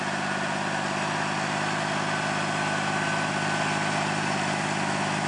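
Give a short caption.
John Deere 8200 tractor's six-cylinder diesel engine running steadily, with a thin high whine over it, getting steadily louder as the tractor draws near.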